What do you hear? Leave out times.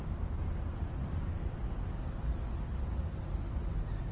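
Steady city street traffic noise: a low rumble of passing cars and motor scooters.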